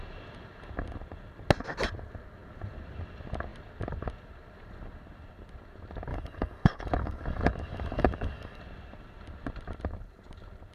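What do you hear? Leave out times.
Mountain bike descending a dirt trail: steady rumble of the tyres on dirt with wind on the microphone, and the bike clattering over bumps with several loud knocks, bunched in a few rough stretches.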